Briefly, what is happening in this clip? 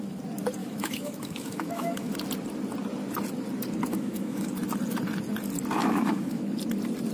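A hand sloshing and sweeping through shallow water over gravel and stones while groping for shrimp.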